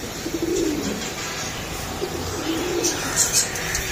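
Domestic pigeons cooing: a series of low, wavering coos that repeat every second or so.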